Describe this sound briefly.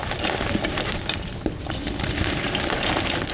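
Dyed chalk blocks being crushed and crumbled by hand: a continuous crunching and crackling of breaking chalk and squeezed loose powder, with many sharp little cracks.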